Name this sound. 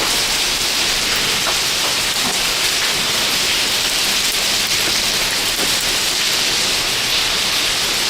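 rain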